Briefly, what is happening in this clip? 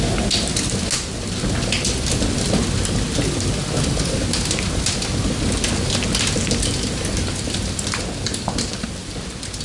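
Wood fire burning in a fireplace, crackling with scattered sharp pops over a steady hiss.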